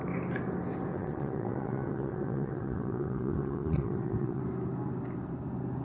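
A vehicle's engine idling with a steady low hum. There is a light knock about three and a half seconds in.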